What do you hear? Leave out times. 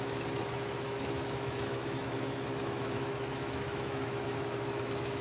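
HO scale model trains running on layout track: a steady hum with faint light ticking.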